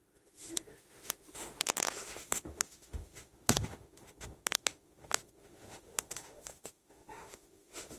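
Handling noise: irregular clicks, knocks and rustles as a phone is moved about and brushes against a bathtub, with one heavier thump a little before the middle.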